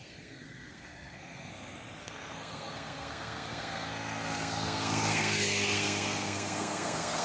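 Diesel engine of a red UD Quester cargo truck growing steadily louder as it approaches along the highway. A motorbike passes close about five seconds in, the loudest moment.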